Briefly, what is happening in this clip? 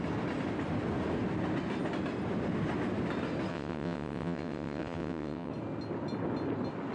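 Freight train of covered hopper cars rolling past, a steady rumble with the wheels clicking over the rail joints.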